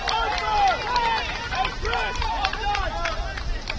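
Distant shouts and calls from players on a soccer pitch: several voices overlapping with no clear words, over a low rumble.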